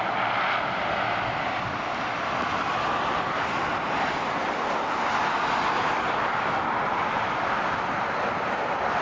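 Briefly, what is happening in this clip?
Road traffic on a dual-carriageway motorway: heavy trucks and cars going by with steady tyre and engine noise that swells and eases as vehicles pass.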